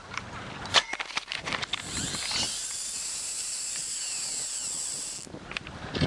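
Fishing reel handling: a few sharp mechanical clicks, then a high whirring hiss for about three and a half seconds as line runs off the spool, cutting off sharply. Near the end comes a loud low rumbling thump from handling the gear.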